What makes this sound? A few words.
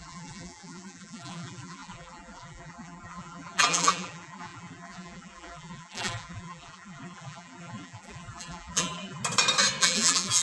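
simmering sauce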